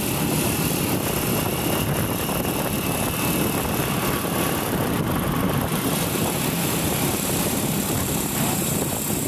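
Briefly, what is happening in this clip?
Motorcycle running steadily at cruising speed, with wind rushing over the microphone as it rides.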